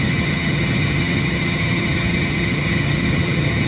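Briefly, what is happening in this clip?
Cessna 152's four-cylinder Lycoming engine and propeller droning steadily in cruise, heard from inside the cabin with a hiss of air over the airframe.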